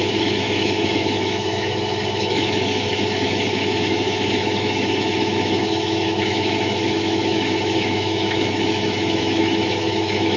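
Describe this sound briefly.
Water running steadily from a wall tap and splashing on the tiled floor as hands and forearms are washed in the stream, over a steady hum.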